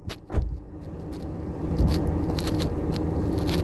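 Car noise heard from inside the cabin, swelling over the first couple of seconds and then holding steady, with a few short clicks near the start.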